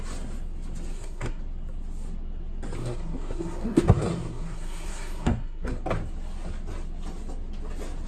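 Cardboard shipping box and a rigid gift box scraping and sliding as the box is pulled out and set down on a wooden table, with a cluster of knocks about four seconds in and two more knocks a couple of seconds later. A steady low hum runs underneath.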